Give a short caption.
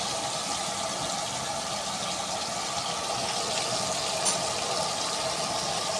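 Steady sizzle of chicken pieces frying in hot oil in a karahi, with the rushing roar of the gas burner underneath it.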